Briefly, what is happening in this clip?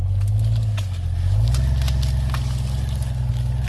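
Off-road vehicle's engine running.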